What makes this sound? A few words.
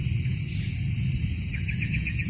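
razor blade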